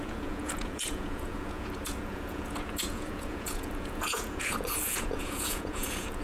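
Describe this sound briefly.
Close-up eating sounds of crab legs: irregular sharp cracks and snaps of the shells being broken apart by hand, with crunching and chewing of the meat.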